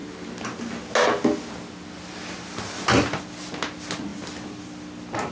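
Handling knocks from an acoustic guitar being moved and set down. A click comes first, then two sharp knocks about a second in, half a second apart, another knock about three seconds in and a few light taps near the end. The strings ring faintly after the bumps.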